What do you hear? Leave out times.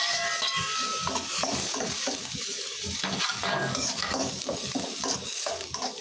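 Chopped vegetables sizzling in hot oil in a steel wok while a slotted metal spatula stirs them, scraping and clinking against the pan over and over.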